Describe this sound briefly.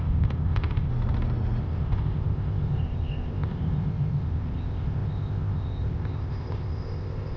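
City transit bus engine and drivetrain heard from inside the cabin: a low drone that rises and falls in pitch as the bus changes speed.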